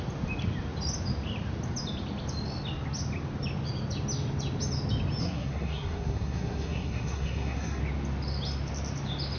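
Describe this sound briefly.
Small songbirds chirping and twittering in quick short calls throughout, over a low steady engine drone from a passing boat.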